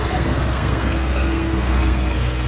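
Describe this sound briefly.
Road traffic: a vehicle engine running close by.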